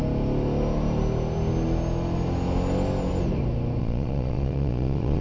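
Inside the cab of a TorqStorm-supercharged 2012 RAM 1500 4x4 pulling at full throttle: the engine note and the supercharger's high whine rise in pitch, drop together at an upshift about three seconds in, then climb again.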